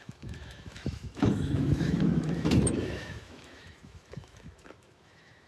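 The Vauxhall Combo van's side sliding door being opened: a click as it unlatches about one and a half seconds in, a rumble as it rolls back along its track, and a knock as it stops at the end of its travel about a second later.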